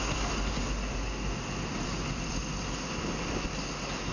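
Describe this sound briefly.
High Speed Train running past at speed: Mark 3 coach wheels rumbling and clicking irregularly over the rail joints.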